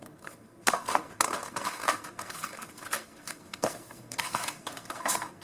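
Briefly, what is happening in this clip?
Irregular crinkling, rustling and sharp clicks of a model airplane's box packaging being handled and packed away.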